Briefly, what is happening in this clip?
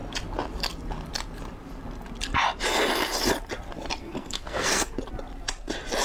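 Close-miked eating of a braised chicken drumstick.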